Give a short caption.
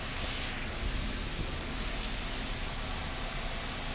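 Fans running in a food truck kitchen: a steady rushing noise with a low hum underneath.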